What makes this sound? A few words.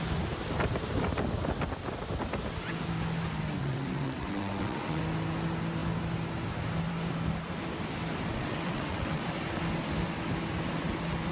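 motorboat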